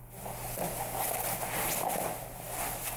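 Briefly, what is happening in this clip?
Two grapplers in cotton gis moving on foam mats.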